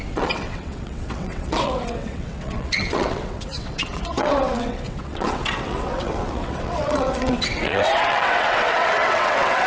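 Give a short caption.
A tennis rally on a hard court.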